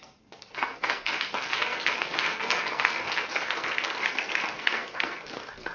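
Audience applauding: many hands clapping, beginning about half a second in and dying away near the end.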